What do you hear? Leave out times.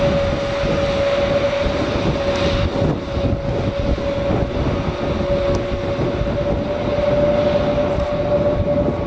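Airbus A321neo's turbofan engines running at taxi idle as the jet taxis: a steady whine over a low rumble.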